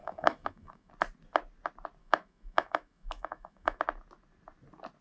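Hands unpacking small packaged items, making quick irregular light clicks and taps, several a second.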